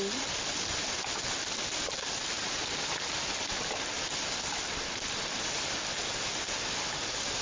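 Chopped red chilies frying in hot oil in a large metal wok: a steady sizzle with scattered sharp crackles.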